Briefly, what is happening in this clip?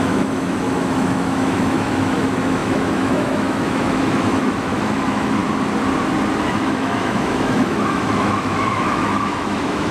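CAF NS-07 rubber-tyred metro train running into the station and braking: a steady rolling rush.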